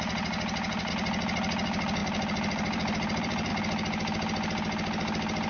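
Engine-driven sago grating machine (mesin parut) running steadily with a fast, even pulse as it rasps sago pith.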